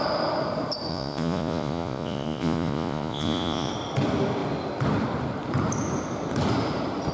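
Basketball being dribbled on a wooden gym floor, a sharp bounce roughly every second, with short high-pitched squeaks of sneakers on the floor.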